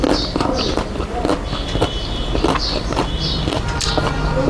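Close-up eating sounds: wet chewing and lip smacking, with sharp clicks as fingers mix rice with beetroot bharta on a steel plate.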